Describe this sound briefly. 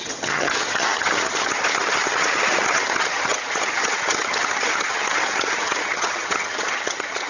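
An audience applauding.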